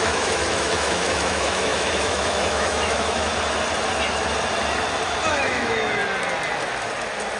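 Baseball stadium crowd, a steady dense din of many fans' voices, with a couple of falling calls rising above it about five and a half seconds in.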